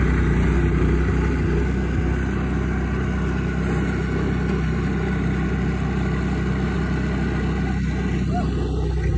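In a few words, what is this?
vehicle engine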